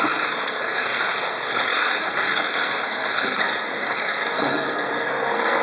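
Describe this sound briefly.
Sleeve labeling machine running with a steady motor hum and high whine.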